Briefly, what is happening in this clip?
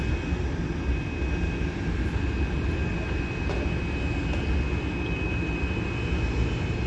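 Boeing 747-400F freighter's four turbofan engines running at taxi power: a steady low rumble with a constant high-pitched whine.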